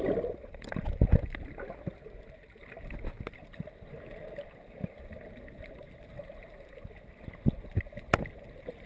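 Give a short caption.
Muffled underwater sound from a GoPro in its waterproof housing held below the surface.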